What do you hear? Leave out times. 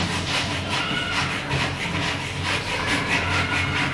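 Hands working at the underside of a plastic toilet cistern: repeated scraping and rubbing against the plastic.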